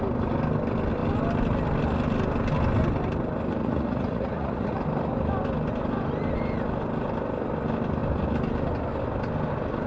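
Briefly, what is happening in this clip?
Steel Eel roller coaster train climbing its chain lift hill: a steady mechanical clatter from the lift chain running under the cars, holding an even level throughout.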